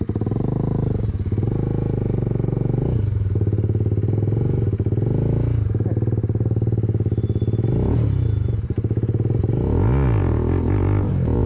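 TVS Apache RR 310 motorcycle's single-cylinder engine running under way as the bike rides, its note dipping briefly every couple of seconds.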